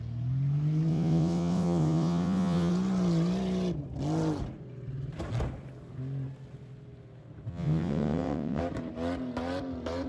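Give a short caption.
Beater Jeep Grand Cherokee's engine revving hard and held high, its pitch repeatedly dropping and climbing again as the wheels spin and the Jeep slides through tight circles in mud and gravel.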